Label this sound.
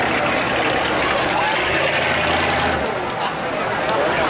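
car engine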